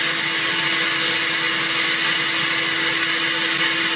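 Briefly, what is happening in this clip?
Abrasive blast gun in a sandblasting cabinet blasting a cleaver blade: a loud, steady hiss of compressed air and grit.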